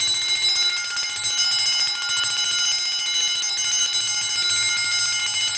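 Emdeko model 115-A wind-up heat detector bell, a 6½-inch gong, ringing continuously as its spring-driven hammer strikes it in a fast, even rattle. The ring is very loud and metallic, with several steady overtones held over the rapid strikes.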